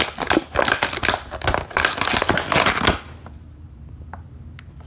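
Plastic blister packaging of a die-cast toy car being torn and pulled off its cardboard backing card: a dense run of sharp crackles and clicks for about three and a half seconds, then it stops, leaving only a few faint ticks.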